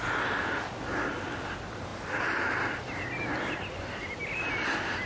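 Irregular swishing footsteps of someone walking through low leafy plants on soft ground, one step about every second.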